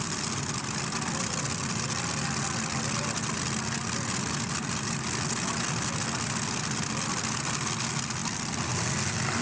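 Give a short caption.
Multi-engine modified pulling tractor's engines running steadily at idle.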